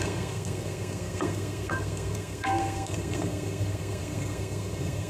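Wooden spatula stirring soaked basmati rice through water in a pressure cooker, knocking against the pot four times in the first few seconds, the later knocks ringing briefly. A steady low hum runs underneath.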